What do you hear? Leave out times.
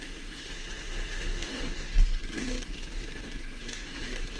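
KTM enduro motorcycle engine heard from on the bike while riding a rough lane.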